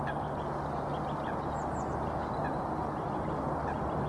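Steady rushing outdoor background noise with scattered faint, short high chirps of small birds.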